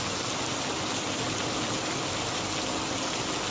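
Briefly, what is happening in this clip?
Steady rain falling: an even hiss with a scattered patter of drops that does not change.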